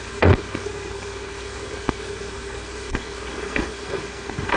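A sharp double thud about half a second in, then a few faint scattered clicks, over a faint steady hum on the old film soundtrack.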